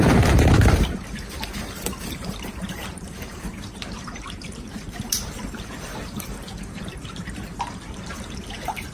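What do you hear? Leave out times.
A small woodland stream trickling steadily.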